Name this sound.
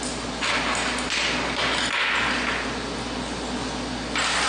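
handling noise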